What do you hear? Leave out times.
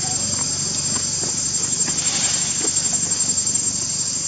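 Steady, high-pitched drone of insects, one unbroken shrill tone.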